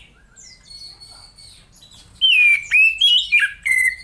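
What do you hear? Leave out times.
Female oriental magpie-robin singing: runs of quick whistled, chirping notes that sweep up and down, broken by short pauses.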